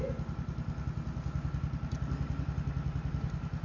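An engine idling steadily, an even low throb.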